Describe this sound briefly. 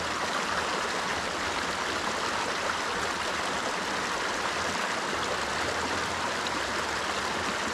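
Mountain river flowing: a steady, even rush of water.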